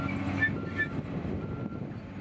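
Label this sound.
excavator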